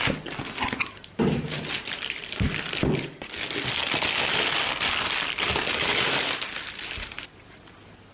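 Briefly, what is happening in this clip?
A cardboard box being opened and a label printer unpacked: irregular rustling and scraping of cardboard flaps and crinkling plastic wrapping. Now and then there is a thunk as something is set down on the desk.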